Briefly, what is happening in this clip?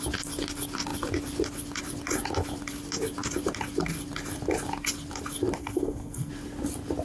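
Gloved hands winding a cord around the fuse of an airsoft hand grenade: a dense run of small clicks, crackles and rustles.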